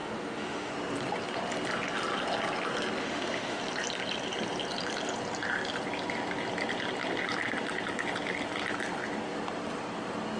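Tea being poured through a stainless steel mesh strainer into an enamel mug: a soft trickle and splash that starts about a second in and stops about nine seconds in.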